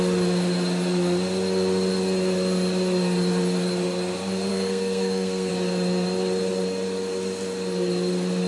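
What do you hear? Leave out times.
Bernina 6100 upright vacuum cleaner running as it is pushed back and forth over carpet, its motor pitch stepping slightly up and down with the strokes.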